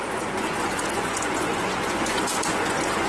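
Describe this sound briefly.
A litter of whippet puppies eating together: a steady wet crackle of many mouths lapping and chewing at once, scattered with small clicks, and paws shuffling on newspaper.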